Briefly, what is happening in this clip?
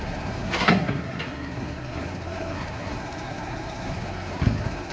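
Recycling truck's diesel engine running steadily, with several sharp bangs.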